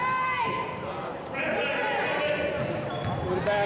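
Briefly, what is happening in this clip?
Basketball bouncing on a hardwood gym floor during play, under steady shouting from players and spectators echoing in the hall.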